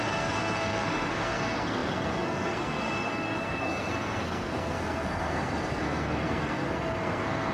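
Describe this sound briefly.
Boeing 777-200ER's General Electric GE90 turbofan engines running at taxi power as the airliner rolls past.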